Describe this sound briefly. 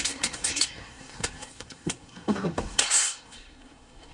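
Metal tent stakes clinking and clattering as they are handled and gathered up, in quick clusters of sharp clicks.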